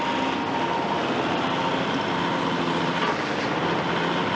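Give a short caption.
A Caterpillar 352F XE tracked excavator working, its Cat C13 ACERT diesel running steadily under load with a thin steady whine, while the bucket scrapes and clanks through broken concrete rubble.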